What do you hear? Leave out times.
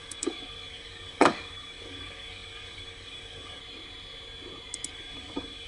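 Computer mouse clicking.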